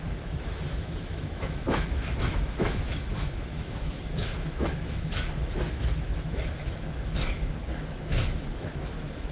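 Passenger train coaches running along the track: a steady low rumble of wheels on rail, with sharp clacks scattered at irregular intervals as the wheels pass over rail joints.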